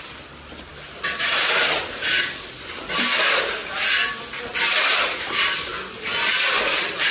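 Rasping scrapes on a hard, gritty surface, roughly one stroke a second, some longer and some shorter.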